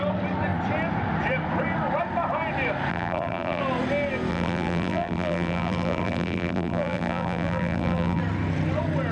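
Several race car engines running laps on an oval track, their pitch rising and falling over and over as they go by.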